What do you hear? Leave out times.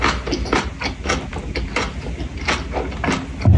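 Someone chewing roast duck.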